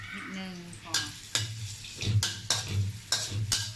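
Metal ladle scraping and knocking against an aluminium wok, about three strokes a second, as garlic, ginger and chilli are stir-fried in hot oil with a light sizzle.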